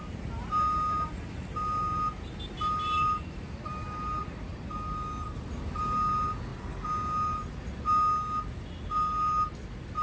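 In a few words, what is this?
reversing beeper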